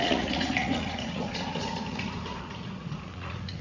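Carbonated energy drink poured from an aluminium can into a tall glass, splashing and foaming. It is loudest as the pour begins and tapers off as the glass fills.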